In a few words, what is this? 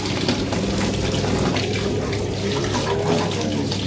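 water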